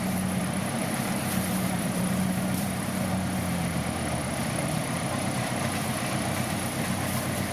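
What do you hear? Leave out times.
Engine of a four-wheel farm utility vehicle idling steadily: a low, even hum throughout.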